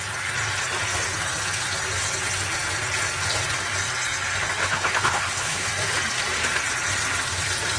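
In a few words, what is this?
water tap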